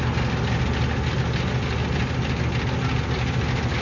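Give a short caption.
New Holland combine harvester running steadily as it works, a deep diesel engine hum under a broad mechanical whir.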